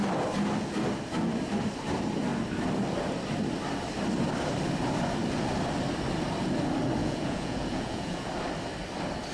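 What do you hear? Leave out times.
BR Standard Class 4 2-6-4 tank locomotive 80002 in steam: a loud hiss of escaping steam.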